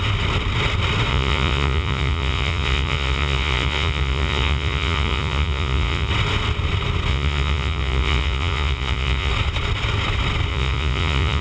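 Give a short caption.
Motorcycle cruising at steady highway speed: engine drone mixed with rushing wind, heard as an even, unbroken low rumble.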